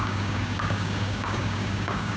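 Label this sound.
footsteps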